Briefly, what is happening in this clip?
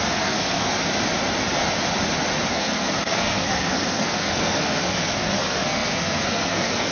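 Waterfall water pouring over and between large river boulders: a steady, dense rush of falling and churning water.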